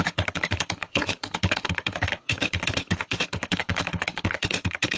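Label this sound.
keyboard typing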